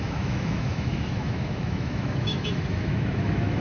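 Road traffic in a jam of cars, motorcycles and minibuses: a steady low rumble, with two short high beeps about two and a half seconds in.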